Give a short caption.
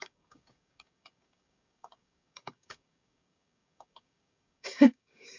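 Computer keyboard keys clicking faintly and sparsely, a few keystrokes at a time.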